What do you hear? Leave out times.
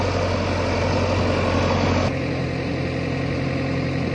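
JCB 3DX backhoe loader's diesel engine running close by as the machine drives and works.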